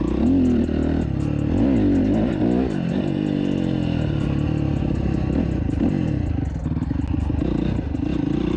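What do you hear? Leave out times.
Dirt bike engine revving up and down as it is ridden over rough ground, the pitch rising and falling repeatedly, with many small knocks and rattles throughout.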